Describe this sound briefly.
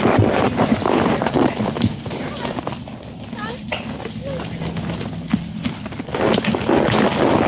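Horses walking along a leaf-littered dirt trail.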